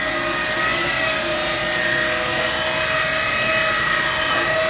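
Fendt Tigo 90XR loader wagon's built-in hydraulic knife grinder grinding the cutting knives in their cassette: a steady metallic grind with a high whine over hiss, running without a break.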